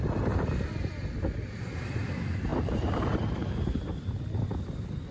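Heavy wind buffeting the microphone on a banana-boat sled towed over snow at speed, with the towing snowmobile's engine running underneath.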